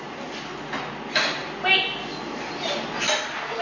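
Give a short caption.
Wire doors on plastic dog crates clanking and rattling as their latches are worked, while crated dogs give short yips and whines, one whine falling in pitch.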